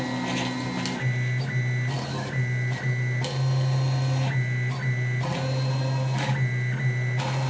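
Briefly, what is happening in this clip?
Stepper motors of a HyperCube 3D printer running as a pen plotter, whirring and whining as the pen carriage traces lines. The motion comes in stop-start runs, the pitch changing from one move to the next.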